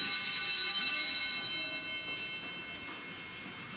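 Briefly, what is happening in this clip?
Altar bells rung at the elevation of the chalice after the consecration.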